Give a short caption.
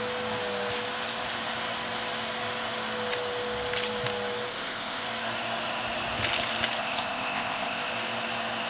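Bissell vacuum cleaner running steadily through its hose nozzle, a rushing suction noise with a high motor whine that wavers slightly in pitch, and a few clicks as pieces of a pile of lint, coins and buttons are drawn in.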